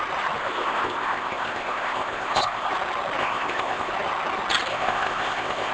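Steady hiss of a voice recorder's background noise, with two faint camera clicks, one about halfway through and one near the end. The uploader believes the words "I'll try" can be heard in the hiss after the second click.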